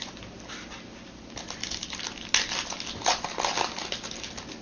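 Foil wrapper of a Bowman Chrome baseball card pack being torn open and crinkled by hand: a run of irregular crackles, loudest in the middle.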